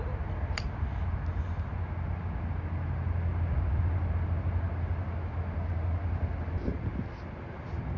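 A golf iron strikes the ball once, a sharp click about half a second in, over a steady low rumble.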